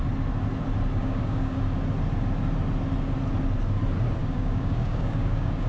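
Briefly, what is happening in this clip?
Freightliner 122SD dump truck's diesel engine running steadily under way, heard from inside the cab.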